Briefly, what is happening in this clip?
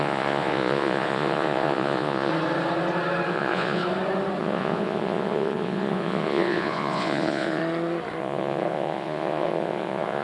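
Engines of a pack of open-wheel race cars lapping an oval together. Several overlapping engine notes rise and fall as the cars accelerate and lift through the corners.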